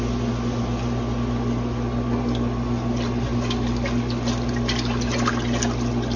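Milk poured from a plastic jug into a hot roux of flour and sausage grease in an enamelled Dutch oven, then whisked in to start a sausage gravy. From about two and a half seconds in, the wire whisk scrapes and clicks against the pot.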